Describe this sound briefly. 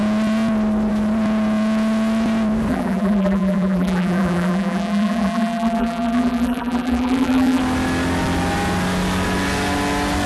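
BMW E36 race car's engine at full racing load, heard from the cockpit.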